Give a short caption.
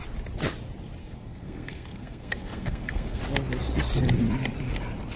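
Footsteps on a tiled pavement, a scatter of sharp steps over a low steady rumble.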